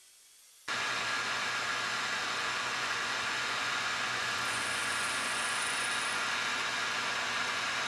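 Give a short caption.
Milling machine running.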